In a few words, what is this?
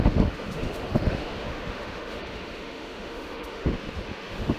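jet airliner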